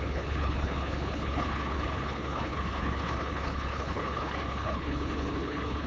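Fire engine's motor running steadily to drive the pump that feeds the water hoses: a low drone with a steady high whine over it.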